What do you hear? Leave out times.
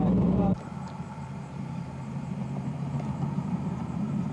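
Vehicle engine drone and road noise heard from inside the moving vehicle, a steady low hum.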